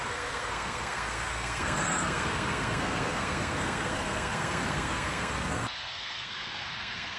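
Steady outdoor rumble and hiss, like road traffic with wind on the microphone. It grows louder about one and a half seconds in and drops suddenly about five and a half seconds in.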